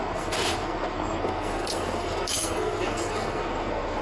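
Steel open-end spanner clinking against a nut and metal bracket as a bolt is tightened: three short metallic clinks, about half a second, two seconds and two and a half seconds in, the last one ringing briefly, over a steady background rumble.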